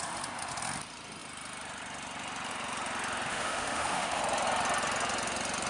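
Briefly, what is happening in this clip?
Vintage cars driving slowly past one after another, among them VW-based dune buggies with air-cooled flat-four engines. The engines run and rev as they pull away.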